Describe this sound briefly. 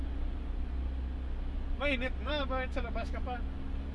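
Steady low rumble of a passenger van's engine and road noise, heard from inside the cabin while it drives.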